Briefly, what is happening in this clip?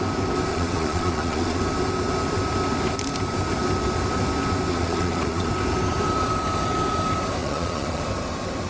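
Steady vehicle engine and road noise from a moving vehicle on a highway.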